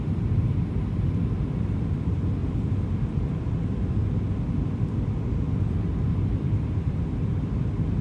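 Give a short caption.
Steady cabin noise inside an Airbus A320 in descent: a low rumble of the engines and airflow over the fuselage, with a faint steady hum.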